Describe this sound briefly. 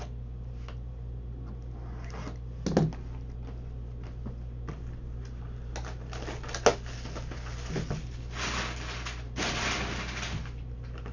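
Trading-card hobby box and its foil packs being opened by hand: irregular crinkling, rustling and tearing of plastic wrap and foil, with a few sharp snaps, over a steady low hum.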